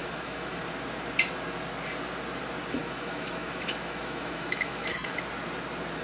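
Small metallic clicks and clinks of a steel tool against the steel parts inside a Remington Model 12 .22 pump-action rifle's receiver as the cartridge retainer is worked into place. A sharp click about a second in is the loudest, followed by two lighter ticks and a short cluster of clinks near the end, over a steady hiss.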